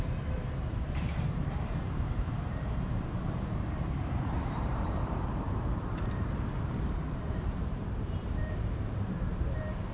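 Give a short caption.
Steady city road traffic noise from cars and a bus on a wide junction, a continuous even rumble.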